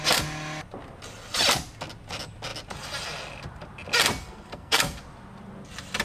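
Cordless impact driver screwing the head unit into the dash: one run that stops about half a second in, then several short trigger bursts as the screws are snugged down.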